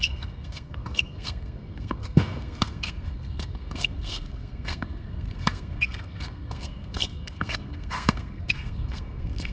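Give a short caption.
A tennis rally.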